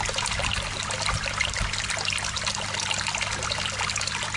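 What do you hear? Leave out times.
Water trickling and splashing steadily into a koi pond, with a steady low hum underneath.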